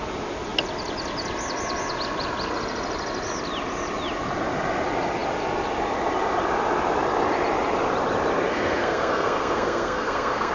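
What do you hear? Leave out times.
Pipistrel Velis Electro electric plane on approach to land: its electric motor and propeller make a soft hum and whoosh that swells and fades.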